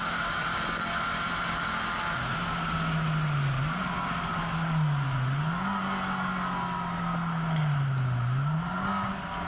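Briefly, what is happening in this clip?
Small car's engine heard from inside the cabin, driven hard.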